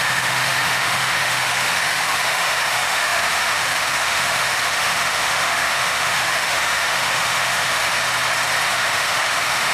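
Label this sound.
motorcycle engine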